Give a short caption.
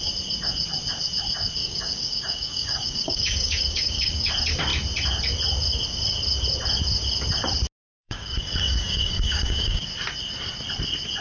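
A steady chorus of insects trilling at two high pitches, with faint light clicks underneath.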